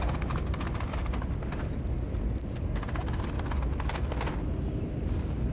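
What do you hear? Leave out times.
Spinning rod and reel handled right at the microphone: three short runs of rapid clicking and rattling over a steady low rumble.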